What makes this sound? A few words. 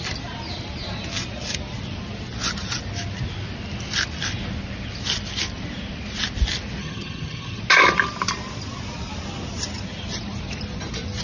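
frying food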